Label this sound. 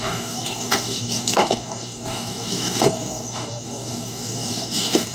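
kitchen knife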